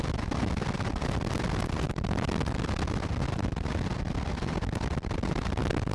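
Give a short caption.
Heavy storm wind and driving rain buffeting the nest-box microphone.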